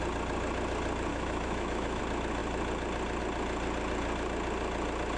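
VW Passat B5 engine idling steadily, heard close up in the open engine bay, running on freshly changed oil just after being started.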